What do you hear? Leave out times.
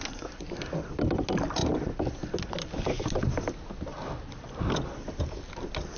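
Irregular knocks and splashing as a big northern pike thrashes at the surface beside a plastic kayak, with the paddle and gear bumping the hull.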